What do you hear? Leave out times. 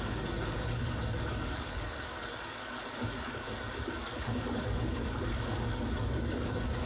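Steady rain falling.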